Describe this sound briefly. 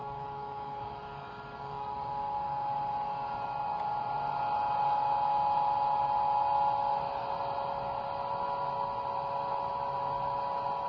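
Vibratory stress relief exciter motor running clamped to a welded steel part, which gives a steady hum of several tones as the part is shaken at resonance.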